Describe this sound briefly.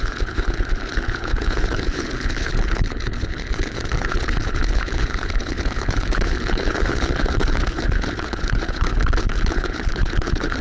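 Go-kart engine running hard around the track, heard from on board with heavy buffeting on the microphone.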